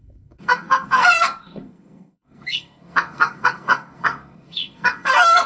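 Chicken calls: a short rooster crow about half a second in, a quick run of about five clucks in the middle, then another crow near the end.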